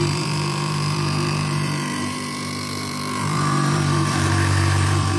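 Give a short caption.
Semi-automatic optical lens edger running, its grinding wheel shaping an eyeglass lens clamped between the spindles: a steady motor hum with grinding noise that rises and falls in loudness a few times.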